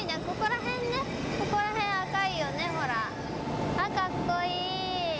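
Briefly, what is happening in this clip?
E6 series Komachi Shinkansen train moving slowly along the platform with a steady hum.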